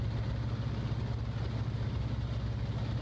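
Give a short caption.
1942 Waco biplane's radial engine running steadily at takeoff power through the liftoff and climb-out, heard from the cockpit as a loud, even drone.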